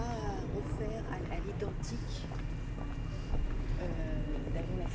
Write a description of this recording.
On the Maintenon station platform, my brother Nicolas will catch his train to Paris. This is an early quiet morning on the platform, with a lot of workers commuting to Paris.